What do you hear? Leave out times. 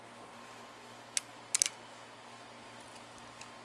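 Light metallic clicks and clinks, about eight of them scattered irregularly, as small steel valve-train parts (springs, retainers and keepers) are handled and picked out of a VR6 cylinder head.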